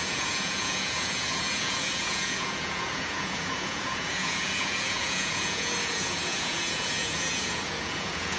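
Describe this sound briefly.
Automatic bottle conveyor and labelling machines running: the slat-chain conveyor carrying small glass dropper bottles makes a steady mechanical clatter.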